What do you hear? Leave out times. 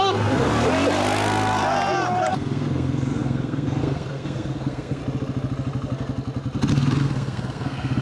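Quad (ATV) engines running at low speed with a steady hum.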